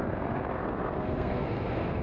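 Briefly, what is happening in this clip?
Airflow buffeting the microphone of a camera mounted on a paraglider harness in flight.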